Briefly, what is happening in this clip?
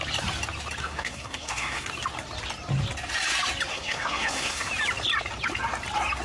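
Chickens clucking at intervals while they feed.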